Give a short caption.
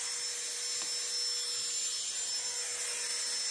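Dyson DC16 (Root 6) cordless handheld vacuum running steadily with its crevice tool along carpeted stair edges: a steady motor whine over a rush of air, with a few light knocks.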